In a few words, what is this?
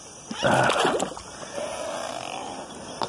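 water splash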